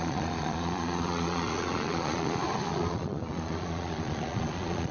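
Diesel fuel tanker truck driving past on a road, its engine running steadily under a wash of tyre and traffic noise.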